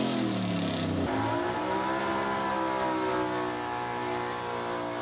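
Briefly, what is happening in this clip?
Pickup truck engine at full throttle pulling a weight-transfer sled.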